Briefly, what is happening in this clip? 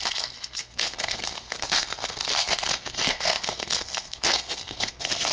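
Foil wrapper of a 2011 Topps Finest football card pack crinkling and tearing as it is opened by hand, a dense run of irregular crackles.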